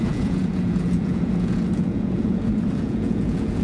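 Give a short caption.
Cabin noise of a Boeing 737-800 landing: a steady rush of engines and airflow.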